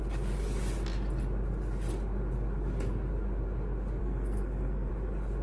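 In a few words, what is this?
wrapping material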